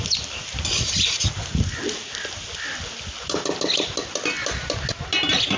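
Slotted steel spatula stirring and scraping fried bitter gourd and onions in a steel pot, over a light sizzle. About halfway through comes a quick run of sharp metal clicks and clinks as the spatula strikes the pot, and the steel lid is set on the pot near the end.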